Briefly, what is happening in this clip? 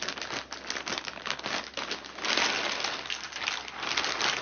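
Thin plastic packaging crinkling loudly as hands handle and pull the clear wrap off a cushion.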